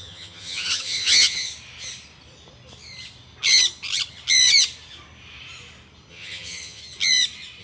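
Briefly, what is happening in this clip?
Sun conure giving loud, harsh squawks in repeated clusters of quick notes, with short pauses between them.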